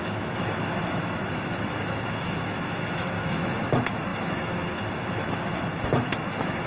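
Steady background noise with a sharp knock about three and a half seconds in and two more close together about two seconds later.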